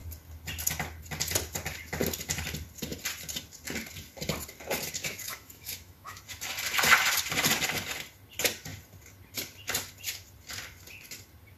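Quails pecking and scratching on the newspaper floor of their enclosure: a string of short, sharp taps and rustles, with a longer, louder burst of rustling about six and a half seconds in.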